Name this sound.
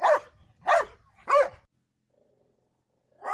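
dog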